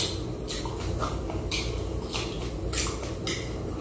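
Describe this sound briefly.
Close-up eating sounds.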